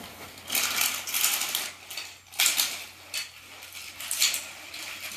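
Toy cars clinking and clattering against each other as they are picked up from a pile and set down, in several short bursts.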